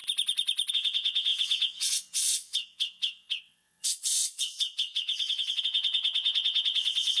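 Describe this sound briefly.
Songbird masteran recording.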